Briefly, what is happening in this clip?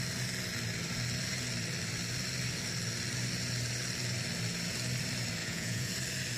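Replica of William Skinner's 1939 gravity-power machine running, its weights swinging round on their rods with a steady mechanical whir, a low hum and a hiss.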